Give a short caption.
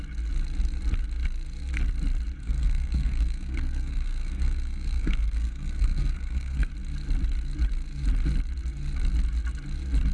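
35 hp Evinrude outboard running at speed, mixed with heavy wind buffeting on the microphone and the hull knocking through the chop.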